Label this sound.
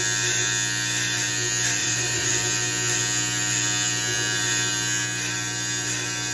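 beard trimmer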